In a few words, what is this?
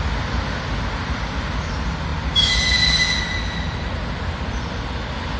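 train whistle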